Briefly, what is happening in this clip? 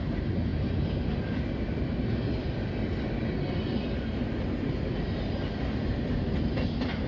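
Covered hopper cars of a grain train rolling past: a steady, loud rumble of steel wheels on rail, with occasional clacks and a faint high wheel squeal now and then.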